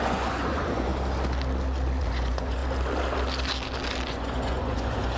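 Steady noise of sea waves and wind at the shoreline, with a constant low rumble underneath.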